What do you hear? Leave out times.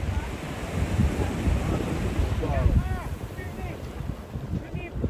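Small waves washing onto a sandy beach in the shallows, with wind buffeting the microphone in low rumbling gusts.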